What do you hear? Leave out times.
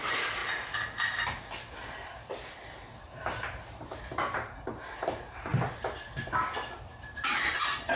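Scattered clinks and clatters of hard objects being handled, irregular and short.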